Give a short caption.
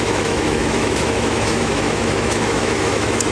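Electric box fan running steadily close to the microphone: a loud, even rush of air with a constant motor hum underneath.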